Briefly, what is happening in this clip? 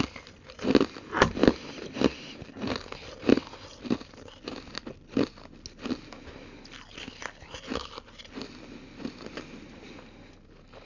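Close-up crunching and chewing of chunks of white, cloudy carbonated ice, bitten hard in quick runs of sharp, loud crunches.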